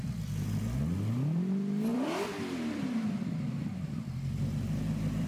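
Maserati V8 engine in a custom motorcycle, blipped once: it rises slowly to a peak about two and a half seconds in, drops back, and settles into a steady idle with a deep rumble.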